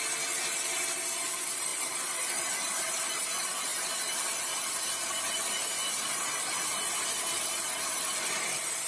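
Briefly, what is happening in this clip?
Band sawmill's vertical blade cutting steadily through a meranti timber cant to make planks, its motor running on under a continuous, unbroken sawing noise.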